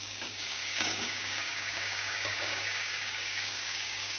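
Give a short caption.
Marinated chicken pieces going into hot refined oil in a kadai and frying.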